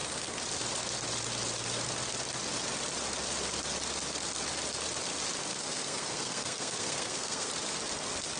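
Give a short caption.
Steady rush of a stream running over rocks.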